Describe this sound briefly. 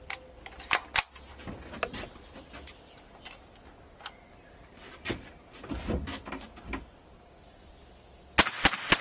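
Smith & Wesson M&P15-22 semi-automatic .22 LR rifle firing.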